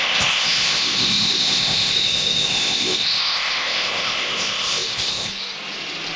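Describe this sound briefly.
DeWalt angle grinder with a thin cut-off wheel cutting steel clamped in a vise, running without a break. Its motor pitch sags and recovers again and again as the wheel bites into the metal and eases off.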